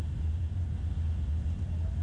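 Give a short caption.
Steady low rumble of a Tokaido Shinkansen bullet train running at speed, heard from inside the passenger car.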